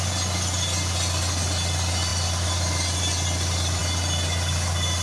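Water-well drilling rig's engine running steadily, a constant low drone, under the even hiss of water spraying up out of the borehole as the well is blown out.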